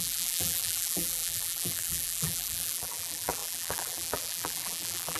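Chopped green onion, chili and diced onion sizzling in hot oil in a non-stick frying pan, with repeated knocks and scrapes of a spatula and a flat metal scraper stirring the vegetables and pushing them around the pan.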